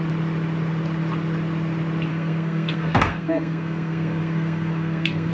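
Microwave oven running with a steady low hum. A short knock is heard about two and a half seconds in.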